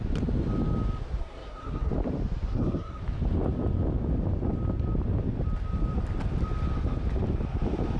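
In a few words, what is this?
backup alarm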